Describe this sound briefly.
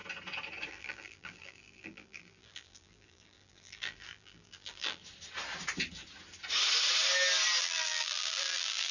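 Light clicks and taps as a small metal piece is handled.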